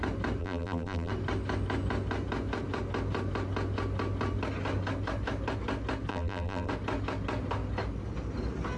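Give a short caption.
Excavator-mounted hydraulic breaker hammering rock in a rapid, even stream of blows over a steady diesel engine drone.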